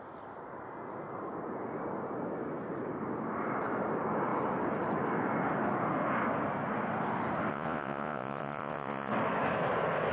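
Boeing 787-9 Dreamliner's Rolls-Royce Trent 1000 turbofans on final approach for landing. The jet noise grows steadily louder as the airliner closes in overhead.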